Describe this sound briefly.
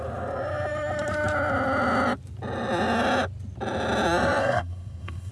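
Chickens calling at close range.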